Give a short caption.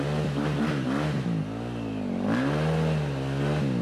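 Hard enduro dirt bike engine revving up and falling back again and again as the bike is stuck on a steep climb and being pushed by helpers.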